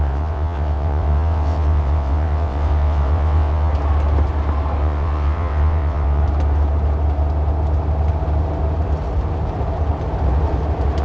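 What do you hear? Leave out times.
A car engine running steadily with a deep, even hum and a layer of road noise over it, without revving up or down.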